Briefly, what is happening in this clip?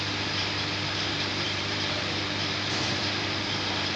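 Steady machine noise from an electric pipe-annealing machine heating a carbon-steel U-bend pipe: a continuous low hum with an even hiss over it, unchanging throughout.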